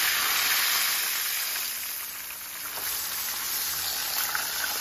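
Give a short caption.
Whole tilapia frying in hot oil in a pan.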